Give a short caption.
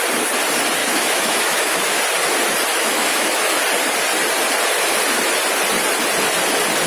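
Steady, unbroken rushing noise, spread evenly from mid to very high pitches with little bass, and no change or separate events.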